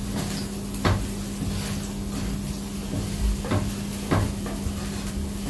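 Light knocks of a frying pan and utensils being handled on an electric cooker: one about a second in, then two close together about three seconds later, over a steady low hum.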